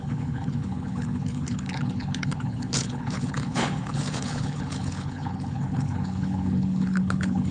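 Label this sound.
cat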